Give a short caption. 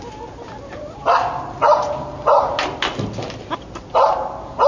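Hens in a chicken coop squawking, disturbed by the monkey on the coop: a series of about seven loud calls, each dropping in pitch.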